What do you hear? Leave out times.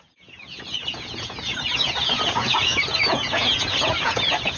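A flock of chickens clucking together in a dense chatter.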